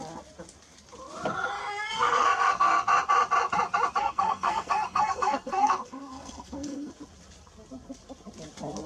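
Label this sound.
chicken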